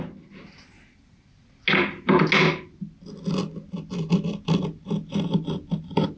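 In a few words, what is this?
belt sander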